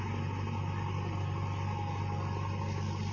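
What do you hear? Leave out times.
JCB 3DX backhoe loader's diesel engine running steadily under load as the backhoe bucket digs into and lifts crushed stone.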